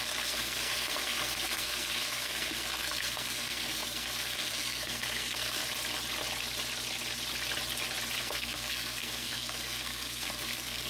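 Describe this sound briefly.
Chicken leg quarters deep-frying in very hot oil: a steady sizzle with a few sharp pops and spatters.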